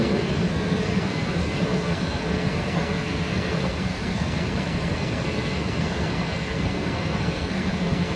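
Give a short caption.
Long, steep escalator in a Washington DC Metro station running: a steady mechanical hum with a fast, low rattle.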